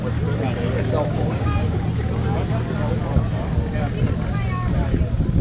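A truck engine running steadily at low revs, a low rumble under the chatter of a crowd of spectators.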